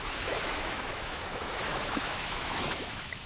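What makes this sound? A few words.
wind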